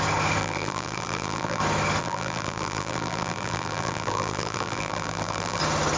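Small 200 cc petrol engine running steadily near idle, driving a loaded ribbon feed mixer through its gearbox.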